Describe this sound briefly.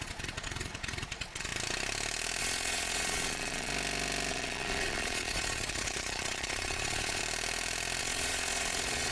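Caterpillar D318 diesel engine of a Link-Belt Speeder LS-90 dragline running on a cold start.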